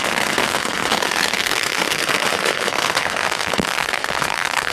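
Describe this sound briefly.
Many firecrackers and fireworks going off around a neighborhood, a dense continuous crackle of rapid pops.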